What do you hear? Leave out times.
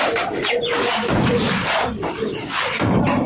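Wet cement-sand mortar flung from hand scoops onto a brick wall in irregular slaps, with the scoops scraping up more mortar from the floor between throws.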